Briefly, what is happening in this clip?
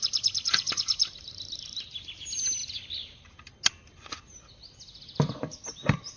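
Metal clicks and knocks of a portable card-type camping gas stove being handled, its folding pot supports and legs unfolded.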